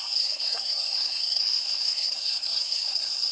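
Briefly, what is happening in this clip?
Night insect chorus of crickets: a steady, pulsing high-pitched trill.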